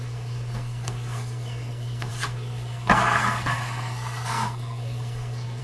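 Taping knife scraping joint compound over a wall patch, a soft scrape from about three seconds in lasting under two seconds, over a steady low hum.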